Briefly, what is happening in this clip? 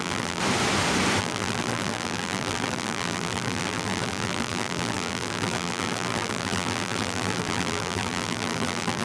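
Steep rocky creek rushing and splashing down over boulders in a run of small cascades, a steady, unbroken rush of white water.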